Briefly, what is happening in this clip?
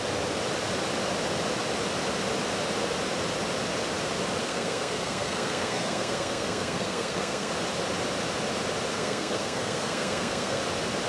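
Whitewater of river falls and rapids rushing steadily, with no breaks or changes in level.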